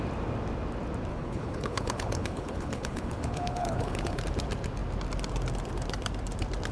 Ivan pl.Zajc, Rijeka, Pigeons Invasion